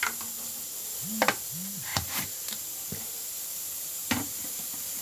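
Plastic blender jug being handled and lifted, giving a scatter of sharp knocks and clicks over a steady background hiss.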